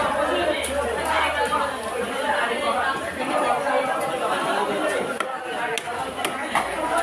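Background chatter of many voices talking at once, with a few sharp knocks of a cleaver on a wooden chopping block.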